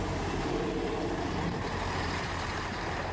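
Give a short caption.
Class 158 diesel multiple unit running in past the platform, its underfloor diesel engine giving a steady low drone over the rumble of wheels on the rails.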